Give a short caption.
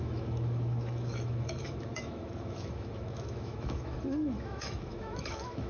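Metal spoons scraping and clinking against plates as people eat.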